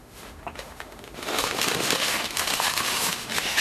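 White paper sandwich wrapper crinkling and rustling as it is folded around a sandwich by hand. It starts about one and a half seconds in and goes on steadily to the end.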